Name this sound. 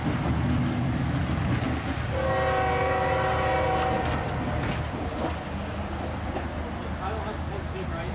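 train horn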